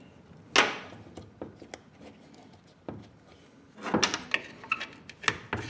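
Clicks and knocks from a brake booster and its small parts being handled on a workbench: one sharp knock about a second in, a few light clicks, then a quick run of clicks and knocks near the end.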